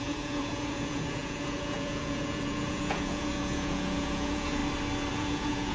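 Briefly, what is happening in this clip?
Electric juice blender running steadily while blending fruit into juice.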